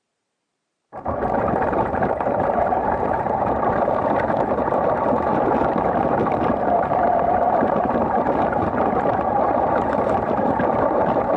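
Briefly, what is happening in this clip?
Electric RC short-course truck heard from its onboard camera: a steady drivetrain and motor whine whose pitch wavers slowly with speed, over tyre and chassis noise with small ticks from dirt and bumps.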